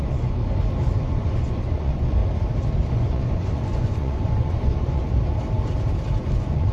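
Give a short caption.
Steady low road and engine rumble of a vehicle cruising along a highway, heard from inside the cab, with a faint steady hum over it.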